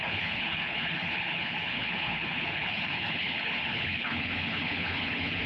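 JCB tracked excavator's diesel engine and hydraulics running steadily under load, with two short sharp knocks, about a third of half a second in and about four seconds in.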